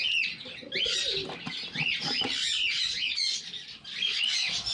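Caged cockatiels calling, with repeated high chirping calls that rise and fall in pitch, several overlapping.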